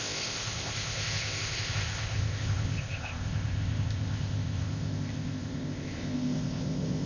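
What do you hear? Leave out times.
Jet ski engine running under way, with wind buffeting the microphone.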